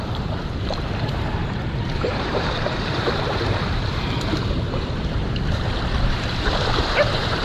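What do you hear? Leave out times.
Steady noise of moving water with a low wind rumble, swelling briefly a few times.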